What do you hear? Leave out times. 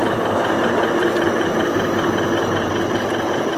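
Diesel engine sound from an RC model's sound unit, running with a fast, even knocking chug.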